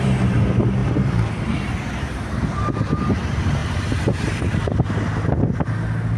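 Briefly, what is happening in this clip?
Car engine and tyre noise heard from inside the cabin while driving along a road.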